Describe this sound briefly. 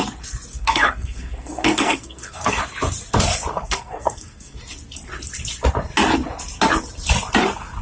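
Metal spatula stirring squid, tofu and green beans in a wok of thin oyster-sauce broth.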